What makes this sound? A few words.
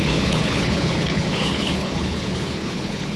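road traffic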